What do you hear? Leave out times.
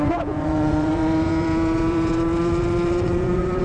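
Kawasaki Ninja 150RR two-stroke engine pulling at steady throttle on the move, its note climbing slowly.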